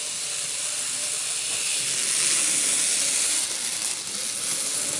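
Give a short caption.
N gauge model train running on KATO Unitrack.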